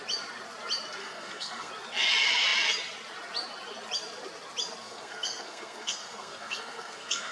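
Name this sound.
cockatoo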